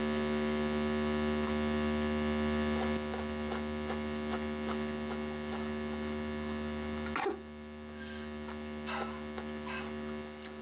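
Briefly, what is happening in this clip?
Steady electrical mains hum with many tones layered together, the loudest thing throughout.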